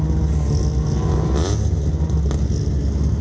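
Race cars' engines running and revving out on a gravel track, over a steady low rumble, with a short burst of rushing noise about one and a half seconds in.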